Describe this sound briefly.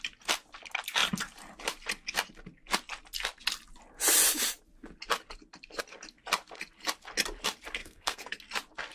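Close-miked chewing of spicy braised seafood and rice: a dense, uneven run of crunches and wet mouth smacks.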